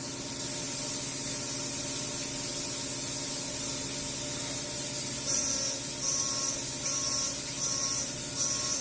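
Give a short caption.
CNC milling machine spindle running under flood coolant spray while a 3/16-inch end mill dynamic-mills a pocket.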